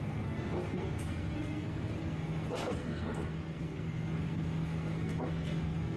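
A vehicle engine running with a steady low hum, with a sharp knock about two and a half seconds in and a fainter one later.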